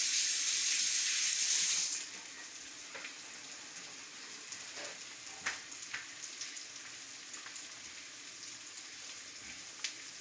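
Ribeye, mushrooms and butter frying in a skillet with a steady sizzle. It opens with a loud hissing rush of about two and a half seconds that cuts off suddenly, and a few light knocks follow later.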